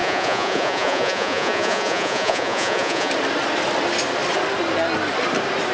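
Steady babble of many people talking at once, their voices overlapping so that no single speaker stands out.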